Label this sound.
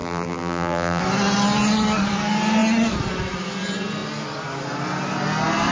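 RC car engine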